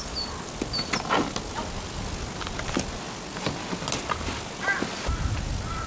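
Small dome tent being pitched by hand: several sharp clicks as its clips and poles are fastened, with the tent fabric rustling between them.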